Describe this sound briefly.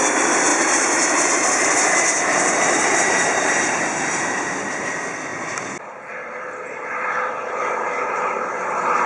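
Military jet aircraft passing low on landing approach: a turbofan roar with a high whine that falls in pitch as a Kawasaki T-4 trainer goes by with its gear down.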